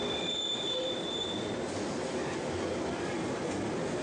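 Bakerloo line 1972 Stock Underground train pulling into the platform and slowing, with a high squeal during the first two seconds and then the steady rumble of its wheels on the rails.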